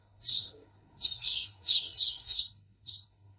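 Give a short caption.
Small birds chirping.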